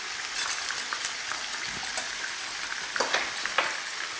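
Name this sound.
frying pan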